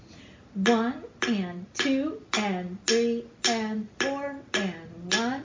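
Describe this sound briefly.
A woman chanting rhythm counts in a steady beat, each count marked by a sharp percussive tap.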